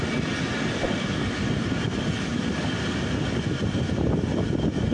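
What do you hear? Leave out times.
A long passenger train's coaches running past on the adjacent track: a steady loud rumble with the clatter of wheels over rail joints.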